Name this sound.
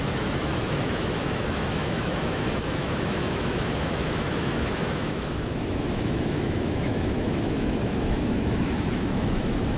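waterfall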